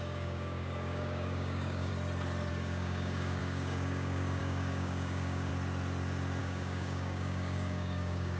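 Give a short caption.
Riding lawn mower engine running steadily under load.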